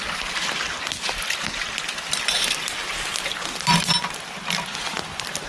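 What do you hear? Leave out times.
Hot campfire coals being scraped and piled onto the lid of a cast-iron Dutch oven: scattered sharp clinks, knocks and scrapes of coals and a stick against the iron.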